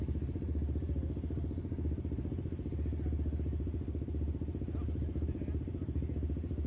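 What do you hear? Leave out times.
Off-road side-by-side engine running steadily at an even pitch, with no revving.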